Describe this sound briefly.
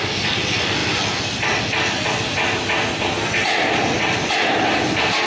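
Dockyard work sounds: a steady background noise.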